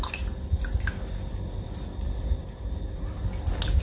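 Fresh lime juice squeezed by hand, dripping and trickling into a pot of broth in a few short splashes, with a small cluster of drips near the end. A low, steady rumble runs underneath.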